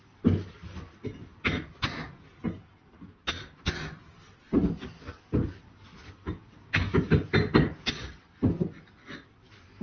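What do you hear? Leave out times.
Repeated sharp taps of a chisel driven into the edge of a slab of Welsh slate along a scored line, splitting it into two thinner slabs.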